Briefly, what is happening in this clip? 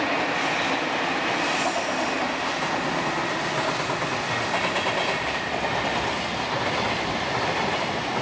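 A freight train hauled by an electric locomotive passes steadily, its wheels clattering over the rail joints in a continuous loud run.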